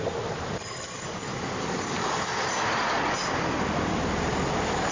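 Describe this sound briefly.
Chiltern Railways Class 165 diesel multiple unit running along the platform, a loud steady rumble of wheels on rail with a few sharp clacks over the rail joints early on.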